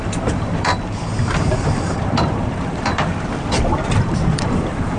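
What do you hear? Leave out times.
Fishing boat moving slowly with its 300 hp outboard motor running, a steady low rumble with wind buffeting the microphone. Scattered short sharp clicks and knocks come and go over it.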